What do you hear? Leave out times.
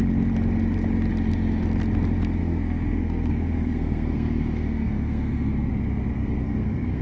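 Motorcycle engine running steadily at road speed.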